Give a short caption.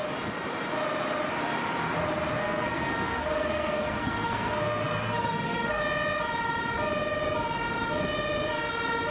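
German two-tone emergency siren (Martinshorn) on ambulances running with blue lights, switching back and forth between two pitches, with road traffic running underneath.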